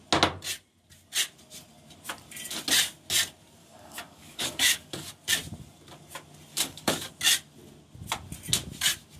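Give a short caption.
Mason's trowel scraping up cement mortar and flinging it onto a concrete ceiling.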